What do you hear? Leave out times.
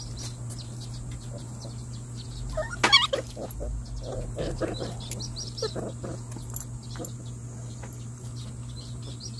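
Puppies play-fighting.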